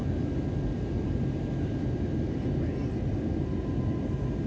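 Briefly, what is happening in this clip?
Steady low roar inside an airliner cabin in flight, the engine and airflow noise of the descent, with a faint steady whine above it.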